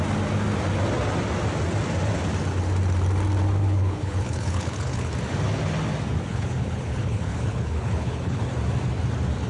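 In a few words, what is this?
monster truck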